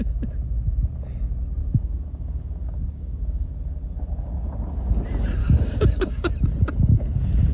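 Pickup truck engine running low and slow as the truck comes down a steep rutted hill, growing louder as it nears. From about five seconds in, its suspension and body clunk and knock over the ruts, and a rush of noise comes up near the end as it draws close.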